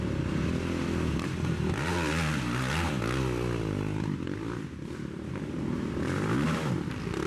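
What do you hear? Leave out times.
Several racing ATV engines revving hard and passing, their pitch repeatedly rising and falling as the riders accelerate and shift.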